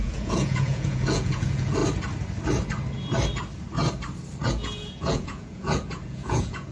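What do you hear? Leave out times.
Large tailor's shears cutting trouser cloth on a wooden table.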